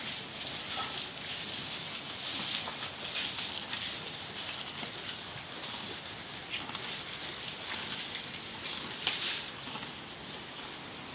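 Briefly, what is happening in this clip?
Steady high-pitched insect buzz.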